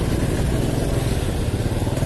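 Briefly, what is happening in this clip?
Motorcycle engine running while riding, with wind rushing past the microphone.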